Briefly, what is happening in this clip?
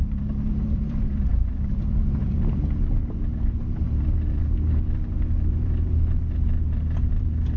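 Truck riding on Rockwell 2.5-ton axles, heard inside the cab while driving: a heavy low rumble and chatter under an engine note that rises and falls several times.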